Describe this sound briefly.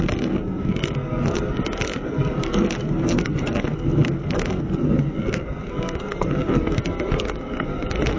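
Studded-tyre bicycle rolling steadily over snow on frozen lake ice: a continuous rolling rumble with many small clicks and rattles throughout.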